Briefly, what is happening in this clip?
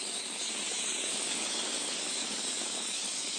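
Compression cap molding machine line running.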